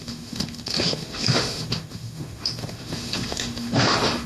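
Close-up mouth noises of chewing soft, chewy chocolate fudge: scattered wet smacks and clicks, with two louder bursts about half a second in and about three and a half seconds in, over a faint steady hum.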